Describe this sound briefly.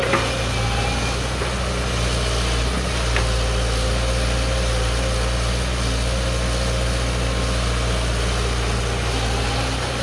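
Caterpillar 312B hydraulic excavator's diesel engine running steadily as it digs and dumps dirt into a dump truck.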